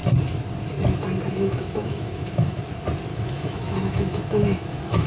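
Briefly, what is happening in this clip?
A utensil clinking, knocking and scraping against a metal cooking pot during stirring, in irregular strokes, a few louder knocks among them. A steady low hum runs underneath.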